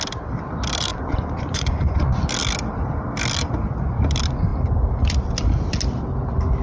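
Hand socket ratchet clicking in a string of short, irregularly spaced bursts as it turns a lug nut on an ATV wheel to take the tire off, stopping about six seconds in.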